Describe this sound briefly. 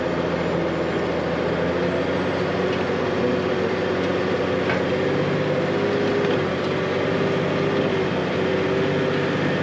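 New Holland tractor's diesel engine running steadily under load from inside the cab, pulling a disc cultivator through the soil.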